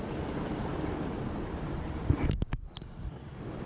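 Sea surf washing among rocks, a steady rushing noise. A few sharp clicks come about two and a half seconds in, and the rush is quieter after them.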